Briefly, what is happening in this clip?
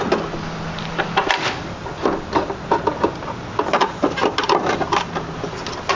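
Hard plastic interior tray being pried with a screwdriver, giving irregular clicks, knocks and plastic rattles as they try to release the clips holding it.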